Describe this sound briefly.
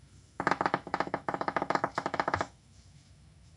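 A person calling a dog with mouth and hand sounds.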